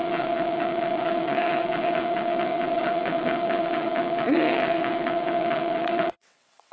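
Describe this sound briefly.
Motorised home treadmill running at a steady speed: a constant motor hum over the rumble of the moving belt.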